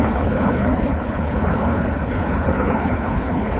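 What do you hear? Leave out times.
Jet airliner flying low overhead, its engines a steady rumbling noise, with road traffic beneath it.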